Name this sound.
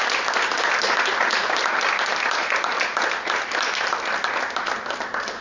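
applause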